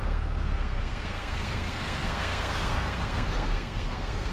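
Off-road vehicle driving slowly over a muddy dirt track: a steady low rumble of engine and tyres, mixed with wind buffeting the outside-mounted camera's microphone.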